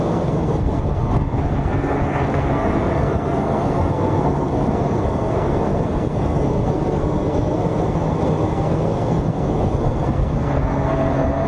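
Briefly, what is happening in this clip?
Stock car race engine heard from on board, running hard under load throughout.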